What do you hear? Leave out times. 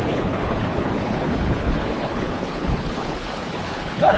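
Waves washing against a rocky shoreline, with wind buffeting the microphone.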